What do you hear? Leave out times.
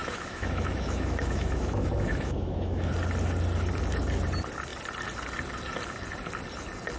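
Chicken pieces frying in hot oil in a steel pot: a steady sizzle with small scattered pops.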